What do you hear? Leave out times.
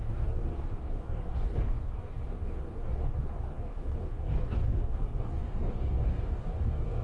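Tsugaru 21-type diesel railcar running slowly, heard inside the car.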